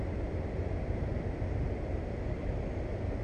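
Steady rushing of river water spilling over a low-head dam, an even noise with a strong low rumble.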